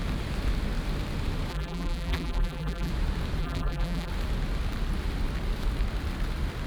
Ln., Sec., Xinyi Rd., Da’an Dist., Taipei City - Walking in the rain
Walking in the rain, Raindrop sound, Thunder